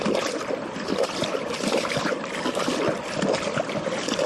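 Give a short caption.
Shallow seawater splashing and lapping close to the microphone: an irregular, crackly wash with many small splashes.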